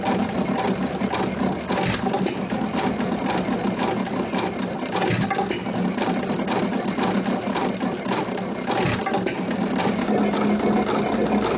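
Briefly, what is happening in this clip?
c. 1912 Domestic Type A 1½ hp sideshaft stationary engine running, its side shaft and valve gear clattering steadily.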